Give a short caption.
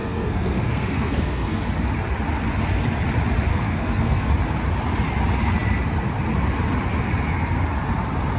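Steady road traffic noise from cars passing on a city avenue, continuous and without a break.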